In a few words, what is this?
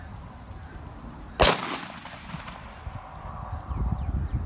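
pistol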